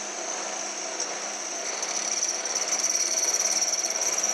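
Drill press with its add-on electric power feed running: a steady high whine with a fast rattle, getting louder about two seconds in.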